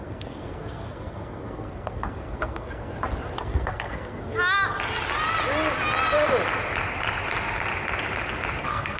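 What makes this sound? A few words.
table tennis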